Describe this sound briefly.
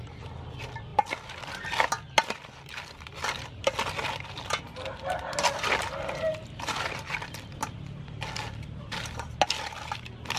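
Blue crab salad being tossed by hand in a stainless steel bowl.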